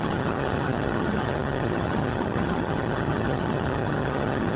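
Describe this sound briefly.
Vehicle engine drone and road noise from inside a car crawling through blizzard traffic, its low pitch stepping up and down.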